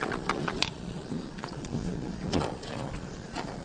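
Small channel catfish splashing and thrashing at the water's surface as it is hand-lined in beside a jon boat: several sharp splashes, mostly in the first second and again a little past the middle.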